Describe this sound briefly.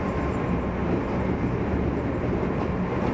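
Running noise inside a Meitetsu 2200 series motor car at speed: a steady rumble of wheels on rail with a constant low traction-motor hum.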